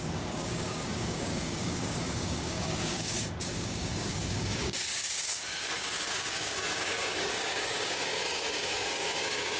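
A CNC plate-burning machine's plasma torch starting up on steel plate. A steady low rumble gives way, about four and a half seconds in, to a sudden loud burst of hiss, and then a steady hiss as the torch cuts.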